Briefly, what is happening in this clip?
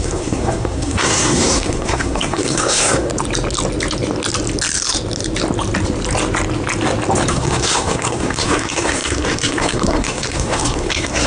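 Two people eating rice with egg masala and dal by hand: close chewing and wet mouth sounds picked up by a clip-on microphone.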